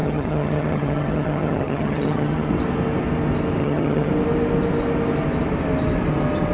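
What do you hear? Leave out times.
Mercedes-Benz O405G articulated bus's diesel engine running under way.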